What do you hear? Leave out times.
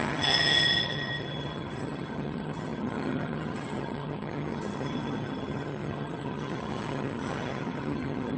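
Steady background noise of a gym.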